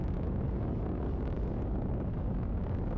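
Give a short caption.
Antares rocket's twin RD-181 first-stage engines at ignition and liftoff.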